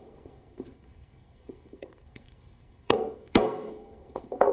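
Two sharp, ringing metal-on-metal strikes about half a second apart, a small ball-peen hammer tapping a drift punch to drive a ball bearing flush into the air port of a pneumatic air control valve block, sealing the port off. Lighter knocks of tools being handled follow near the end.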